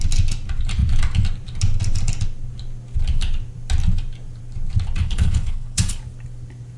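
Typing on a computer keyboard: a quick run of keystrokes for several seconds, ending with one sharper key press near the end, after which the typing stops.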